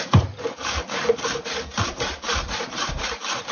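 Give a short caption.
Hand saw cutting through a wooden axe handle flush with the steel head, sawing off the old handle in quick back-and-forth strokes.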